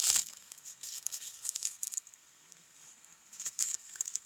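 Campfire of burning wood crackling, with scattered sharp pops and ticks that die down for about a second in the middle and pick up again near the end. A short rush of noise comes just after the start.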